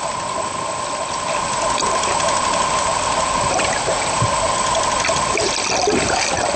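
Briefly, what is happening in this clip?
Muffled water sloshing and gurgling around a camera held under the surface.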